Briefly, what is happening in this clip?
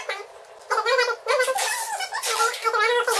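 Packing tape being pulled off the roll in repeated screeching, rasping pulls, with crackling of plastic stretch wrap as it is taped down.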